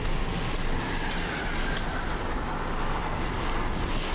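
Loud, steady rush of strong wind buffeting the microphone at the open side of a moving vehicle close to a tornado, with a low rumble underneath.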